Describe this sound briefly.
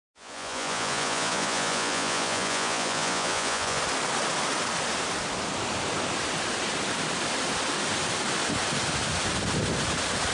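Mountain waterfall cascading over rock ledges: a steady, loud rush of falling water.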